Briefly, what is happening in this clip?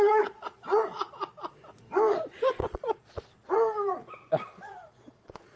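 Coonhound barking and baying at a cat.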